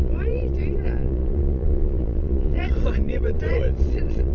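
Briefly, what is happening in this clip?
Steady engine and road rumble heard inside a moving car, with indistinct voices over it.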